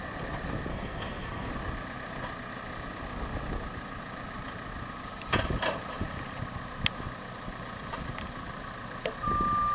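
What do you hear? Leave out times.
JCB telehandler's diesel engine working at a log pile, with a few sharp knocks.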